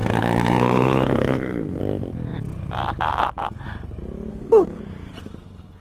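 Motorcycle engine revving hard, its pitch rising and falling, then easing off after about a second and a half as the bike slows. A few seconds later a short, loud squeal falls sharply in pitch, the loudest sound here.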